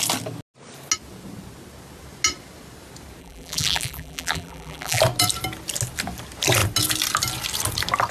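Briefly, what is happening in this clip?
Hands kneading, pressing and pulling thick slime, making many short sticky crackles and pops.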